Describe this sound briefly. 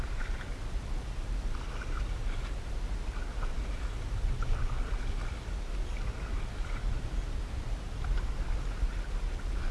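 Canoe under way.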